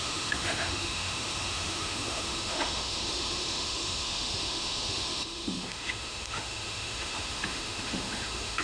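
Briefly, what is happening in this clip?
Chopped walnuts scraped off a wooden cutting board into a bowl, with small clicks and taps.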